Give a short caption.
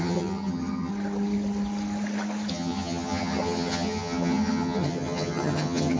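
Engine of a 1995 Mastercraft Wetjet Duo personal watercraft running at speed on the water, holding a steady pitch.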